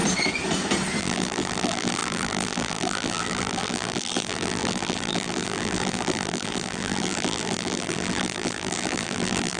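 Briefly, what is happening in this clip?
Iron-ore train's wagons rolling past close by, their wheels clattering steadily on the rails.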